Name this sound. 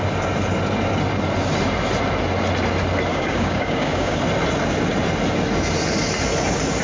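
train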